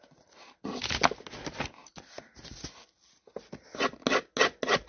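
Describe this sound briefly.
Pencil shading on paper.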